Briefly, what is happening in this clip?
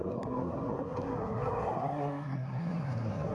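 Several autocross buggies' engines racing, revving hard with the pitch repeatedly climbing and dropping as they accelerate and ease off, often overlapping.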